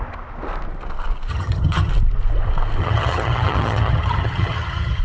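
Wind buffeting the action camera's microphone, an uneven low rumble that grows louder about two seconds in, with the rustle of a towel being wrapped.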